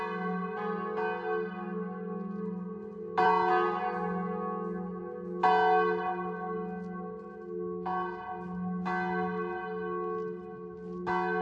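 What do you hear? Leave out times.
A peal of four church bells, cast by Giovanni Colbacchini of Trento in 1925 and 1931, swinging and ringing together, with a quick, regular run of strikes over a steady hum.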